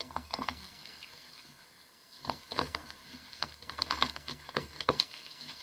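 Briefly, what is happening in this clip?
Slime mixture being stirred in a plastic bowl as acetone activator is worked in.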